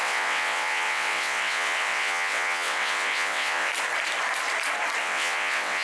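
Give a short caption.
Theatre audience applauding steadily as the curtain closes on the act.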